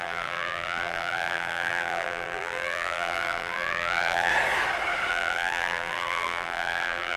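Brushless mini RC car's electric motor whining through a fast lap, its pitch rising and falling again and again with the throttle, with tyres skidding on the track.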